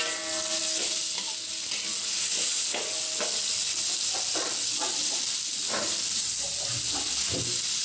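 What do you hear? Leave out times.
Sliced red onion and tomato halves sizzling in hot oil in a wok, stirred with a metal spatula that scrapes and clinks against the pan, now and then with a brief ringing scrape.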